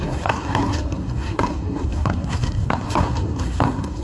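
Sharp smacks of a paddleball rally: the ball struck by paddles and rebounding off the concrete wall, about eight hits in four seconds at uneven spacing.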